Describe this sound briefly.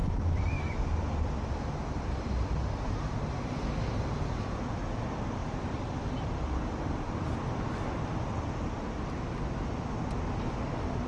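Steady outdoor background noise, like traffic.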